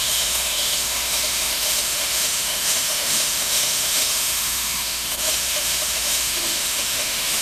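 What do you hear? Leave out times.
Flairosol continuous-mist spray bottle spraying a water-based refresh spray onto hair to dampen it: a few short spritzes.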